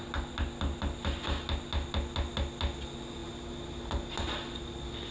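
Red T-handle screw tool being spun by hand to back it out. It clicks rapidly and regularly, about four or five a second, for nearly three seconds, then gives a few scattered clicks and a heavier thump near the end as it is set down on the bench.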